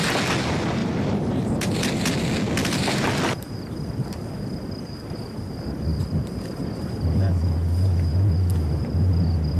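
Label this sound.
gunfire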